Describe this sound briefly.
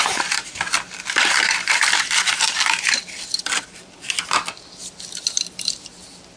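Hot Wheels blister pack being torn open: a few faint clicks and rustles.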